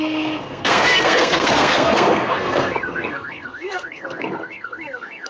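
Car horn blown twice in short blasts, then a loud crash of a collision about a second in, with a smashing sound. A car alarm then starts warbling up and down about three times a second.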